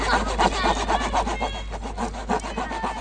(f)luisterfoon tijdens huttenbouwdag
de (f)luisterfoon tijdens de huttenbouwdag
children building huts and speaking through sounding tubes